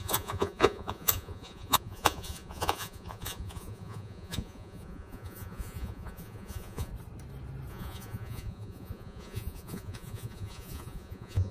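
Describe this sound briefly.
Hex key clicking and scraping in socket-head bolts as they are turned to fasten a fender eliminator bracket under a motorcycle's rear fender.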